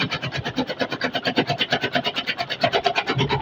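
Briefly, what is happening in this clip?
Chaff cutter chopping maize stalks, running with a fast, even chopping pulse.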